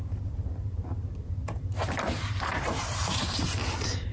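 A page of a large hardcover picture book being turned: a soft paper rustle with a couple of light taps, starting about two seconds in and lasting about two seconds, over a faint low hum.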